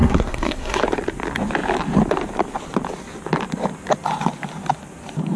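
Irregular close clicks and knocks, several a second, of hands handling a spinning rod, reel and lure next to the microphone.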